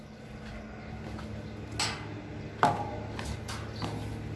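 A steady low machine hum, with two sharp knocks under a second apart about two seconds in and a few fainter clicks after them.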